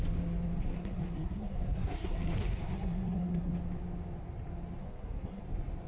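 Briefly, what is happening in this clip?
Scania L94UB bus's nine-litre five-cylinder diesel and ZF automatic gearbox heard from inside the passenger saloon while under way: a steady low drone that drops away a few times and comes back. Now and then there are short knocks and rattles from the body.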